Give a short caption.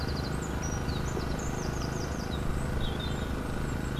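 Small songbirds singing in short high chirping phrases.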